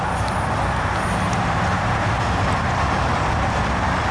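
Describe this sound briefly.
Amtrak P42 diesel locomotives running as a passenger train rolls slowly toward the listener, a steady low rumble that grows a little louder.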